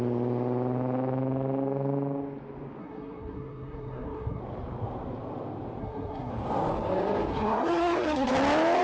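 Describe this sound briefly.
Cars driving along a street, their engines heard as they pass.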